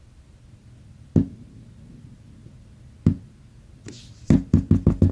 Sound effects > Human sounds and actions
Fingertips tapping on table 01
I recorded my fingers tapping on my desk.
thud, tapping, fingertip, tap, touch, table, knock, finger, wood, hit